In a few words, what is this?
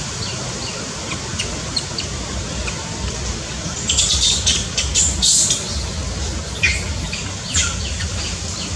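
bird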